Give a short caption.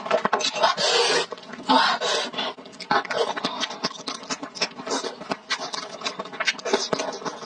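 Close-miked eating sounds: spicy instant noodles and fish balls being chewed and slurped, with wet smacking and clicking mouth sounds coming in irregular bursts.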